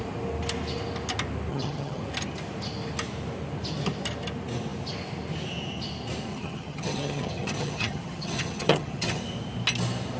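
Small metal hand tools clicking and clinking against the rocker arms and valve-clearance adjuster screws and lock nuts of a Mitsubishi 4N15 engine's open cylinder head: scattered light ticks over a steady low hum, with a louder knock about eight and a half seconds in and another a second later.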